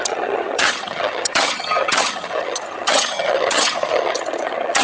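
Shotgun firing six shots at irregular intervals, about half a second to a second apart. After one of the early shots a struck steel target gives a short metallic ring.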